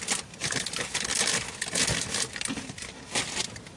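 Plastic snack wrappers rustling and crinkling in several irregular bursts as hands rummage through a cardboard snack box.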